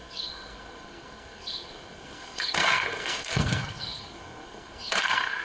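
Axe chopping scrap wood: three sharp blows, two a little under a second apart about two and a half seconds in and a third near the end.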